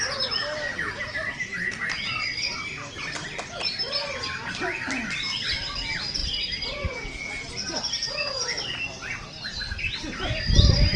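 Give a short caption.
Several white-rumped shamas (murai batu) singing over one another in competition: a dense tangle of fast chirps, trills and rattles, with a high held whistle coming back again and again.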